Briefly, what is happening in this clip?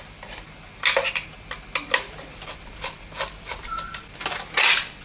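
Hard plastic aquarium sump pump parts being handled and taken apart: scattered clicks, knocks and light clatter of the pump housings.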